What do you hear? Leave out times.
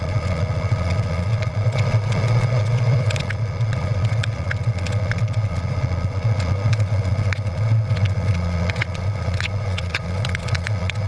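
Harley-Davidson Breakout's V-twin engine running steadily while riding on a wet road in the rain, with wind noise and rain rushing.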